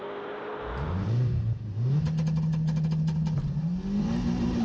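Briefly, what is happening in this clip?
Big-turbo Volvo 745 on a drag run.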